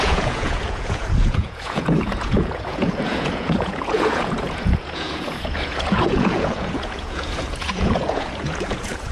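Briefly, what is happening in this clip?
Kayak paddling on a shallow river.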